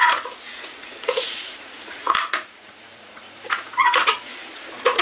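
Metal clinks and knocks from a hand-lever papad press being handled, its lever and hinged plate knocking as it is opened and the dough ball is set down. Half a dozen short separate knocks, some ringing briefly, with the sharpest about halfway through.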